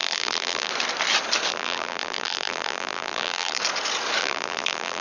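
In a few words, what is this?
leaves rustling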